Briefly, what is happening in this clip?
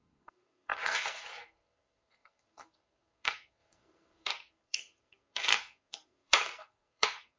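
Hard plastic tool housings and parts set down one by one in a plastic tray, a string of separate clicks and clacks with two short rustling bursts among them.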